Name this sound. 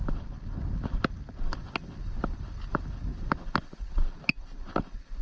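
fishing reel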